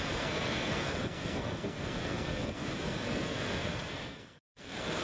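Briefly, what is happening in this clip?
Surf breaking over a rocky reef and washing through the rocks as foam, with wind buffeting the microphone.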